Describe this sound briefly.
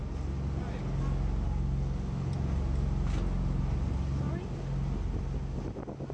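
Boat engine running with a steady low hum while the boat moves across open water.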